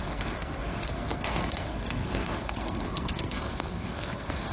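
A quiet pause with faint low room hum and scattered small clicks and clinks, the sharpest about one and a half seconds in and a little cluster near three and a half seconds.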